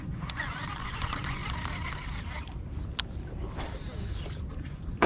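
Fishing reel whirring for about two seconds as a cast pays out line, then a few sharp clicks as the reel is worked, over a steady low rumble.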